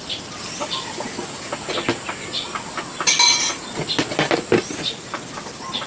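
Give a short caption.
Kitchen utensils and dishes clicking and clinking in an irregular scatter, with a few louder ringing metallic clinks.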